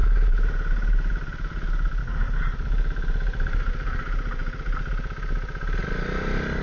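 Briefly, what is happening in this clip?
KTM Duke 390's single-cylinder engine running steadily as the bike is ridden off-road.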